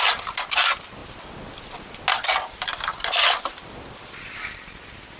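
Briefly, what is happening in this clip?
Clicks, taps and clunks of metal paint tins and a plastic mixing cup being handled and set down while clear lacquer and hardener are measured out, in three short bursts of handling noise.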